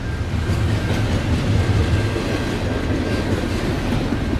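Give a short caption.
Air horn of BNSF GE diesel locomotives.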